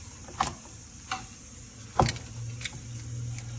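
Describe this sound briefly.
A handful of sharp taps and clicks, about five.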